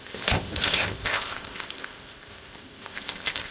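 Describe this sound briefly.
Glossy slime with foam beads being pressed, stretched and folded by hand: a series of sharp pops and snaps as trapped air bursts, between stretches of crackly squishing.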